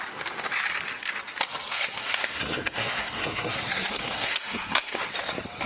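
Skateboard wheels rolling, with sharp clacks of the board now and then. The rolling grows louder and deeper about two and a half seconds in.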